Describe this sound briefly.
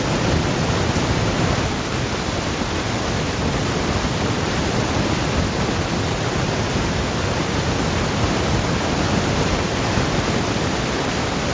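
Steady, even hiss of background noise.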